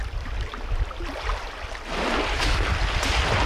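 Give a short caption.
Wind rumbling on the microphone beside lake waves.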